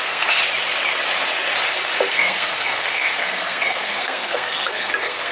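Thick fish rezala gravy simmering and sizzling in a black iron kadai, a steady hiss with small pops, while a wooden spatula stirs and scrapes through it; the gravy has cooked down thick.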